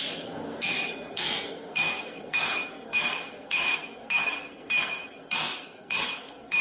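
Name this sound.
hammer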